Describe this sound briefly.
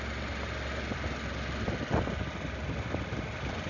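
Motorcycle running at steady cruising speed with wind and road noise, riding a gravel road.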